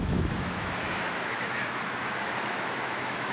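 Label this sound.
road traffic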